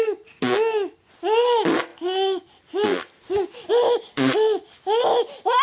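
Baby laughing in a string of short, high-pitched laughs, a little under two a second, ending in a rising squeal near the end.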